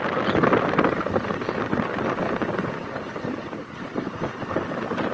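Wind buffeting the microphone: a rough, gusty rushing noise that eases off over the second half.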